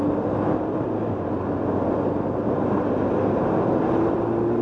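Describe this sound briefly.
Motorcycle engine pulling up a climb.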